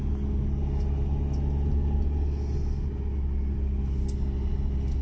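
Ford Transit 4x4 van driving on an icy road, heard from outside the cab: a steady low rumble of engine and tyres.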